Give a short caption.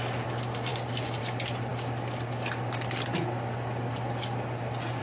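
Small clicks and taps of items being handled at a kitchen counter.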